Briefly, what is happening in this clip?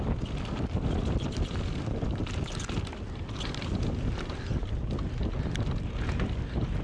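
Wind rushing over the microphone of a downhill mountain bike at race speed, over the rumble of tyres on a dirt trail, with scattered sharp clicks and rattles from the bike over bumps.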